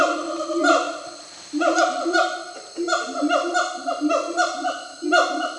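Gibbons calling in the forest: a series of short, loud calls, each note falling slightly in pitch, coming in quick runs of two to four with brief breaks between.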